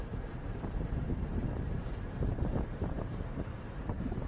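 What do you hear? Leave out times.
Steady engine and road rumble of a moving truck heard from inside the cab at speed, with wind buffeting the microphone.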